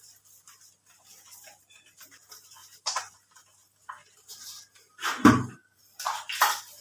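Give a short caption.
Hands rubbing and lathering a wet, soapy puppy's fur: scattered wet rubbing and splashing noises.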